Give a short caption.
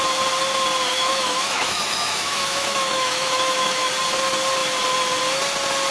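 Dnipro-M DSE-24DS electric chainsaw on a homemade sawmill, ripping a walnut log lengthwise into boards. The motor and chain run with a steady whine that dips briefly in pitch now and then as the cut loads it.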